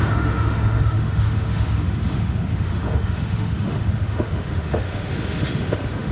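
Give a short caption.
Norfolk Southern diesel freight locomotive's multi-chime air horn blowing for a grade crossing.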